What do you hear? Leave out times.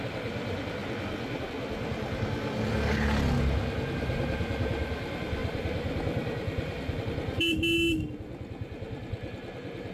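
Royal Enfield Classic 350's single-cylinder engine running steadily on the move.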